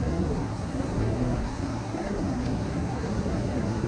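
Steady rush of white water through the rapids below a dam spillway, with wind buffeting the microphone.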